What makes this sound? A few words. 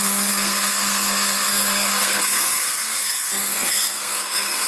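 circular saw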